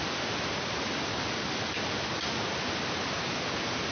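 Steady hiss with two light, sharp clicks about half a second apart near the middle: a tire iron touching a steel wheel rim as a tire is pried onto it by hand.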